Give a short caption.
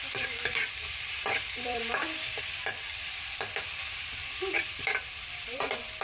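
Onion and garlic sizzling in hot oil in a steel wok while a metal spatula stirs and scrapes, with sharp clinks of the spatula against the pan throughout.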